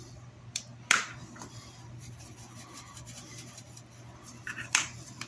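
A few short, sharp clicks and taps from a tin of ground black pepper being handled and shaken over a salad bowl, the loudest about half a second in and again near the end, over a faint steady low hum.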